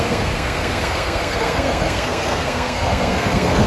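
Small sea waves lapping and washing against a rocky shore in a steady, even wash, with wind rumbling on the microphone.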